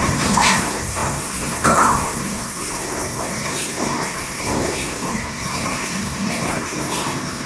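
Bathtub water lapping and splashing as a small dog, a Japanese Chin, paddles in it, with two louder splashes about a half and one and a half seconds in.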